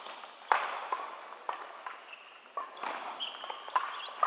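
Badminton rally: sharp racket strikes on the shuttlecock, the loudest about half a second in, with shoes squeaking in short high chirps on the court floor.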